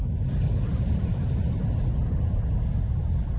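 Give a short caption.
Wind buffeting the camera's microphone as a steady low rumble, over the wash of surf, which swells a few times as waves run up the beach.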